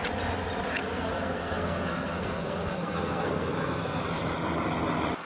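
Two helicopters flying over, a steady low drone of rotors and engines that cuts off suddenly near the end.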